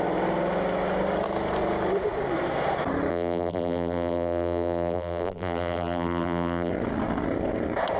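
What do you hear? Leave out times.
Off-road SUV engines running under load and changing pitch as the vehicles plough through muddy water, with a noisy wash of splashing. The sound changes abruptly several times, with a sharp click at some of the changes, as separate clips are spliced together.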